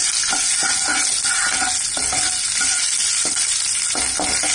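Whole spices, ginger, green chillies and curry leaves sizzling in hot oil in a non-stick kadai as a plastic spatula stirs them, with irregular scrapes and taps of the spatula against the pan over a steady hiss. This is the tempering stage, where the spices are lightly fried before the kadhi batter goes in.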